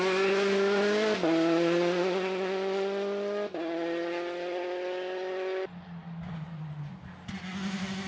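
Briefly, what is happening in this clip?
Peugeot 208 rally cars driven hard through a tarmac stage, engines revving up and dropping again and again through gear changes. Heard as several separate passes, with abrupt breaks between them.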